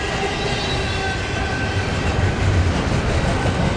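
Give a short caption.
Double-stack intermodal container well cars rolling past on steel wheels: a steady rumble of wheels on rail with occasional clacks, and thin, high, steady squealing tones from the wheels.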